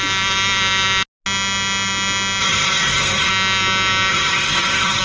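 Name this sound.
electrical hum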